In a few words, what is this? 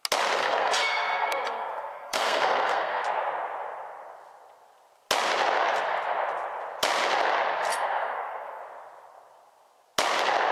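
gunshot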